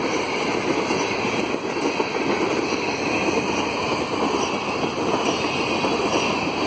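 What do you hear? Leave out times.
Herzog ballast hopper cars of a freight train running past at speed, a steady loud noise of steel wheels on rail.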